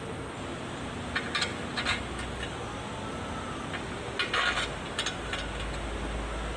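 Light metallic clinks of tools or small metal parts being handled, in two short clusters, a second or two in and again past the middle, over a steady background hiss.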